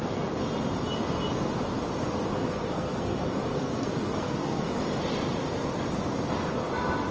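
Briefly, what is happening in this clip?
Steady rushing noise of distant traffic.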